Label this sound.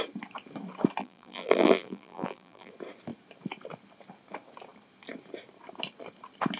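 eating noodles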